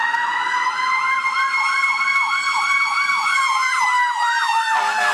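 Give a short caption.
Fire engine siren wailing in long, slow rises and falls, growing louder as the truck approaches.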